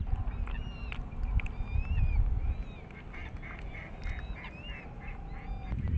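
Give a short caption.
Birds calling: gliding high calls.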